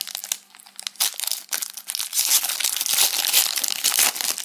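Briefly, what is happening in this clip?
Foil booster-pack wrapper crinkling and being torn open.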